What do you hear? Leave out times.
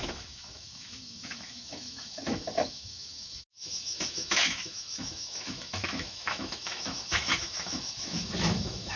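Crickets chirping in a steady, pulsing trill, with scattered knocks and clatter from household items being handled.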